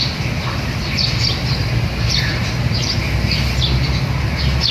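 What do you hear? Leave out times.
Small birds chirping, many short high chirps in quick, irregular succession, over a steady low rumble.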